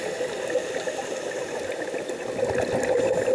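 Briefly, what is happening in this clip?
Underwater gurgling of a scuba diver's exhaled bubbles from the regulator, heard through the camera's underwater housing.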